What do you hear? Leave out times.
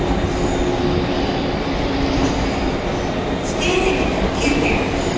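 JR 185 series electric multiple unit pulling slowly out of the platform, its running gear making a steady low hum and rumble.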